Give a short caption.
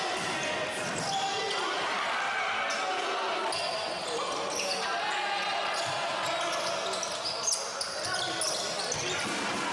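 Live futsal match sound in a sports hall: the ball being kicked and bouncing on the floor in frequent short thuds, with players and spectators calling out throughout.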